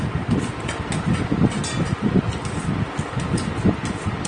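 Steady fan-like air noise with an irregular low buffeting on the microphone, and a few faint short clicks of eating by hand from a steel plate.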